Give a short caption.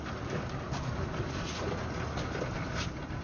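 Mercury outboard motor running steadily at low revs, mixed with wind and water noise.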